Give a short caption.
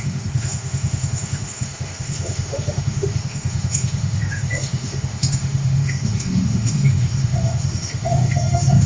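Heavy rain falling on an umbrella and the wet street, a dense steady wash of drops.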